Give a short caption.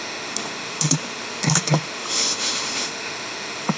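Scattered laptop keystrokes as a few characters are typed.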